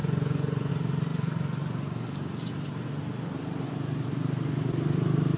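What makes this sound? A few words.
engine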